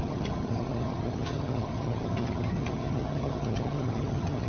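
Steady low hum inside a parked airliner's cabin, with two dull thumps, one near the middle and one toward the end.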